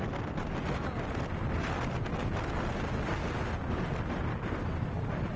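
Wind rushing and buffeting on the microphone of a moving motorcycle, with the ride's engine and road noise beneath it, loud and steady throughout.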